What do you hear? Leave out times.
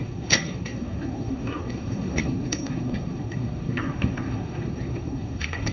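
Scattered small metallic clicks and clinks of bolts, sprocket and spokes knocking together as the bolts are worked one at a time through a rear sprocket adapter on a bicycle hub.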